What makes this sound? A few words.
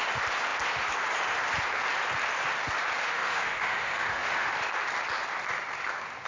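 applause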